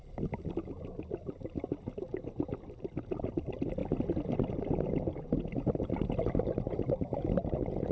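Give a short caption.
Scuba diver breathing through a regulator underwater.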